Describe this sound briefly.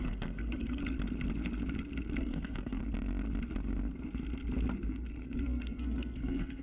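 Mountain bike riding fast down a dirt trail, heard from a bike- or rider-mounted action camera: continuous tyre-on-dirt and wind rumble with a steady buzzing drone, and constant small rattles and clicks from the bike over rocks and roots.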